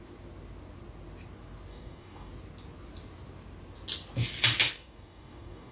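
Craft materials being handled: a short, loud burst of crackly rustling and scraping about three and a half to four and a half seconds in, with a few faint clicks before and after over a faint steady hum.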